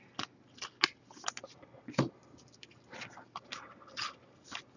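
Trading cards and crinkly plastic packaging being handled: an irregular string of short sharp clicks and rustles, with a couple of longer crinkles about three and four seconds in.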